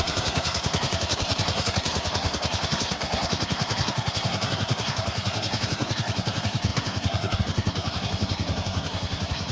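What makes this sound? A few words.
motorcycle engine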